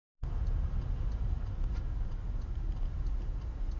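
Low, steady rumble of a car in slow city traffic, heard from inside the car, starting abruptly after half a second of silence. Faint, regular ticks come about one and a half times a second.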